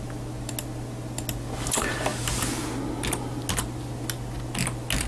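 Computer keyboard keys tapped in short, irregular runs as digits are typed, with a louder click a little over one and a half seconds in. A faint steady low hum lies underneath.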